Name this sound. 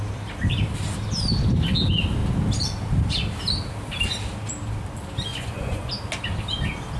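rifle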